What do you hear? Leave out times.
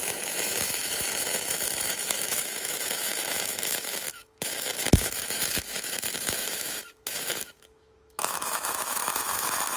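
Dense crackling and scraping from metalworking, with many small clicks, broken into several takes by brief silent gaps.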